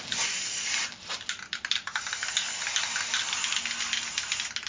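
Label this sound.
spray paint can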